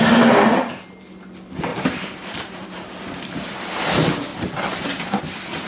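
Cardboard shipping box being opened by hand: a loud scrape of cardboard at the start, then the flaps rustle and knock as they are pulled open and folded back, with another louder scrape about three and a half seconds in.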